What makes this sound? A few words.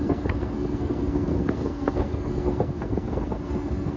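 motorboat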